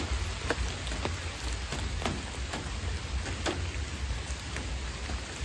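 Rain falling steadily, with single heavier drops landing close by as irregular sharp ticks a few times a second or less. A low rumble sits underneath.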